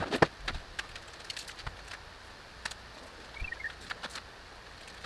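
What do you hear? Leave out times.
Thin, flexible FRP wall panel sheets being handled and laid on a plywood table.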